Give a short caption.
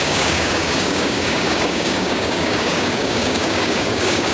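Mixed freight train's covered hopper and tank cars rolling past close by: a loud, steady rumble of steel wheels on the rails.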